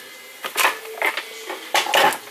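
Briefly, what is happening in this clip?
A banana being peeled and broken into a plastic blender jar.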